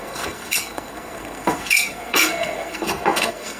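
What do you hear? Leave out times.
Kitchen utensils clinking and knocking against dishes. A run of quick clinks comes first.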